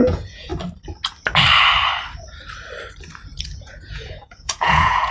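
Close-up eating sounds: chewing and fingers working through rice on a tray, with soft clicks. Two loud breathy huffs of air come about one and a half seconds in and again near the end.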